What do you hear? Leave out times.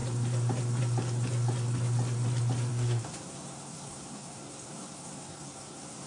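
Kenmore 800 washer filling with water: a steady hiss of water running into the tub.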